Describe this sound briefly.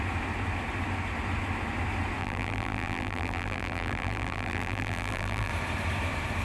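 Diesel-electric locomotive engines running with a steady deep drone.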